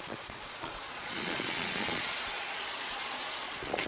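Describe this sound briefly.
Handling noise on a body-worn camera as the wearer walks: rustling and a few sharp clicks.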